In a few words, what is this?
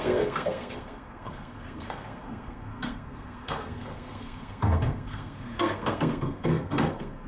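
pouring liquid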